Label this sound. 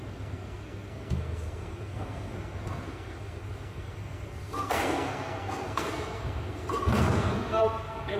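squash ball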